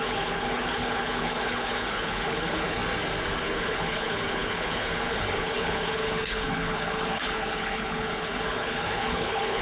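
Kidemet 2000 traction elevator travelling down, heard from inside the cab: a steady hum of the moving car, with two sharp clicks about a second apart near the end.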